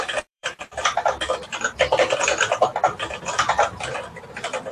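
Typing on a computer keyboard: a fast run of key clicks, with a brief pause about half a second in.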